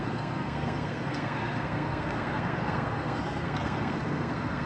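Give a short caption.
Steady background hum, like a running appliance.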